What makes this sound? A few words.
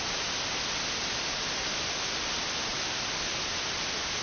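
static noise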